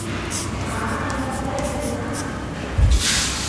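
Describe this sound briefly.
Chalk scratching and tapping on a blackboard as words are written in short strokes.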